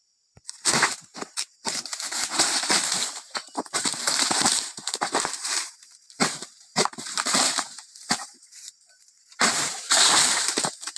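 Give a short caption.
Oil palm fronds being cut with a long-poled dodos blade and crashing down through the leaves.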